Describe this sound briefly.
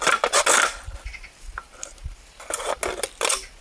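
A knife cutting and sawing through a thin aluminium drink can, in many short, irregular scraping and crinkling bursts as the soft metal tears.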